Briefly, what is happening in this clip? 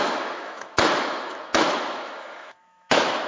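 Cordless fuel-cell nail gun firing nails into a cedar top rail.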